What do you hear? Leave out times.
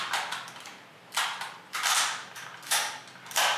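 Hard plastic toy parts clicking, creaking and scraping as the Shark Zord's tail is pushed and clipped back onto its body.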